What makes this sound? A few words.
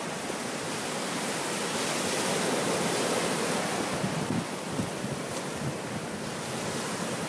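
ocean waves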